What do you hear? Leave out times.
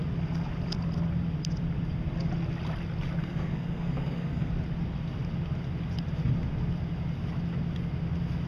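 Bass boat outboard motors running at low speed as the boats come in to the dock, a steady low drone.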